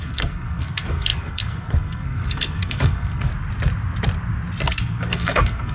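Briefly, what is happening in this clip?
24-inch Echo trials bike hopping and balancing on wooden pallets: a run of sharp clicks and knocks.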